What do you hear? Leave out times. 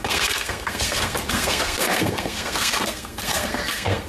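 A metal spoon stirring and tossing diced raw potatoes in a disposable aluminium foil pan: irregular scrapes and clinks as the pieces tumble.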